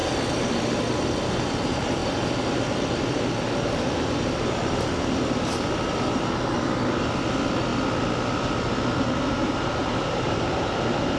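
2003 Ruud Achiever UAKA central air-conditioner condensing unit running steadily: a low compressor hum under the steady rush of the condenser fan.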